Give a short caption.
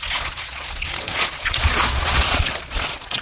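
Raw leafy greens crackling and crunching as they are handled and eaten by hand from a bowl: scattered crisp crinkles and crunches.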